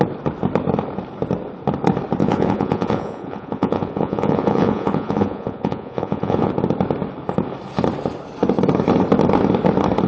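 Aerial fireworks display: a rapid, dense crackle of many small bangs and pops, easing off briefly about seven and a half seconds in and then coming back louder.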